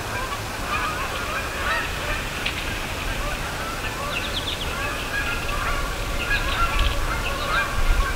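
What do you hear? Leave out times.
Birds calling.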